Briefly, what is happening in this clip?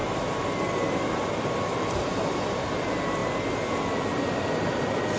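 Steady background din with a faint, slightly wavering whine of a small electric motor as an RC model wheel loader works its bucket.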